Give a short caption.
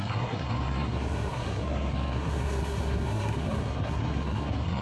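Caterpillar C13 diesel engine of a 2009 NABI 40-SFW transit bus running under way, heard inside the cabin from the rear seats as a steady deep drone.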